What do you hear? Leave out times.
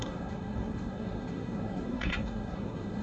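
A few faint clicks of a computer keyboard and mouse.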